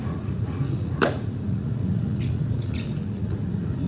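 A person doing burpees on an exercise mat: one sharp thump about a second in, then a few short swishing or puffing sounds near the three-second mark, over a steady low hum.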